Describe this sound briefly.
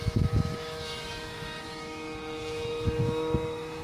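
Electric RC plane's 1300 kV Blue Wonder brushless motor driving an 8x4 pusher prop on a 3-cell battery, whining steadily as the plane passes and climbs away.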